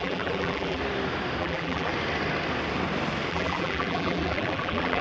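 Steady outdoor background noise, an even low rumble and hiss with no distinct events.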